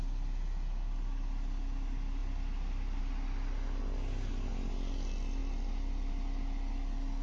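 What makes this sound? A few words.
road roller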